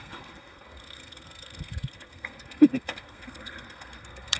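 Outdoor street ambience with a low rumble of movement and scattered clicks and knocks, broken about three seconds in by a short low call, the loudest sound here.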